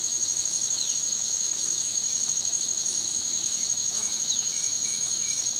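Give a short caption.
Rainforest insects trilling steadily in two high, unbroken tones, with brief high chirps and short falling whistles scattered over them.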